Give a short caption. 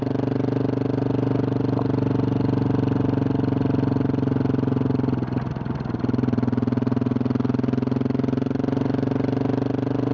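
Husqvarna 701 Supermoto's single-cylinder engine, breathing through a Wings aftermarket exhaust with a large dB killer, running steadily while riding a dirt road.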